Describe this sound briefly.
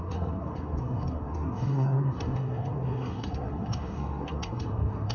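Climbing hardware on a harness gear rack, carabiners and cams, clinking and jangling in scattered light taps over steady background noise.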